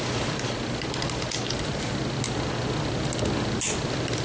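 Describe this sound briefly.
Irregular small clicks and ticks of a metal hook against the plastic pegs of a rubber-band loom as bands are hooked and pulled over.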